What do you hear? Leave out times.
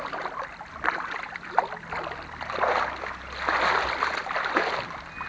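Irregular splashing of shallow sea water, with a faint steady low hum underneath.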